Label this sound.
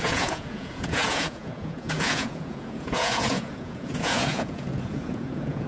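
snow shovel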